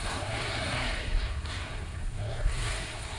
Fill pavement engineering, Binaural recordings, Sony PCM D50 + Soundman OKM II
Taipei City, Taiwan, 28 October 2013